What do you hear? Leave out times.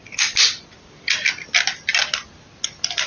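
A run of light clicks and clatter from handling small die-cast toy cars.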